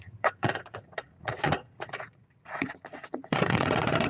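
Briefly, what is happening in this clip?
Kittens brushing and pawing against a webcam right at its microphone: irregular rustling, scraping and clicking of fur and paws on the camera.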